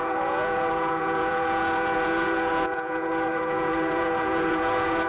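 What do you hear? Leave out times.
Semi truck's chord air horn sounding in one long, loud blast, several tones at once.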